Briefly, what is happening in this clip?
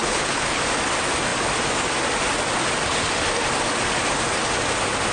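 Steady rush of bubbling and moving water from an aquarium's aeration and filter flow, even throughout.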